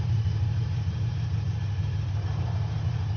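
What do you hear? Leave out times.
A Ram 1500 pickup's Hemi V8 idles with a loud, deep, steady rumble while the truck creeps forward and stops.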